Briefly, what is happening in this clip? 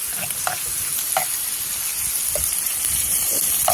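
Food sizzling in a frying pan, a steady hiss, with scattered light clicks and knocks.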